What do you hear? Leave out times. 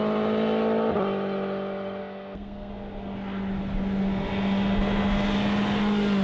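BMW S1000 XR motorcycle's inline-four engine running hard through a series of corners.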